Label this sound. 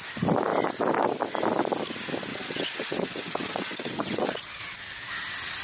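crow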